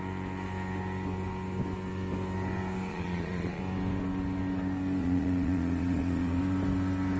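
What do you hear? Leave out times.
Speedboat outboard motor running at speed, a steady engine drone over a rushing noise.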